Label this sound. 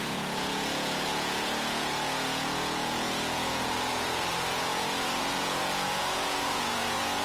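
small engine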